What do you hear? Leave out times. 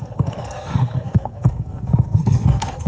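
Irregular knocks, clicks and rubbing as hands handle a ceiling fan's housing and wiring right up against the microphone.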